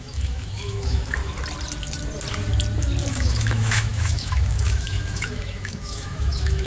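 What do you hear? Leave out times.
Water splashing and dripping onto the potting soil of a bonsai as it is sprinkled by hand from a bucket, in many small irregular splashes.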